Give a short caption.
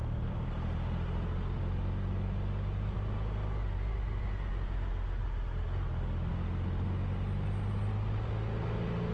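Triumph Tiger 1200's three-cylinder engine running at town speed under a steady wash of wind and road noise.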